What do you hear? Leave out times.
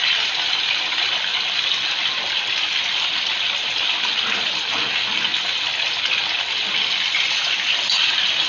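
Fish pieces sizzling as they shallow-fry in hot ghee: a steady crackling hiss.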